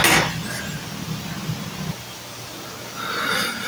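A single short, sharp click about a quarter second in, then faint room tone that falls to near silence about two seconds in.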